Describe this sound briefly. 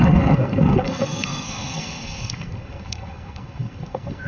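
A scuba diver breathing through a regulator underwater, in two breath cycles.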